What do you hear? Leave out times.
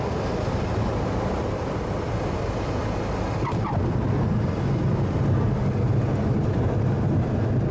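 Cessna 172's propeller engine running at low power as the plane rolls down the runway after landing, heard inside the cockpit as a steady low drone.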